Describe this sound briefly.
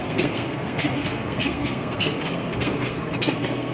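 High-speed flat-to-flat label die-cutting machine running.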